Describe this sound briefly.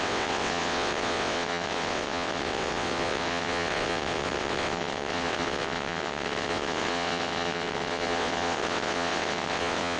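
Boeing 777-200ER's Rolls-Royce Trent 892 jet engines running, a steady loud rushing noise with faint steady tones in it and no break.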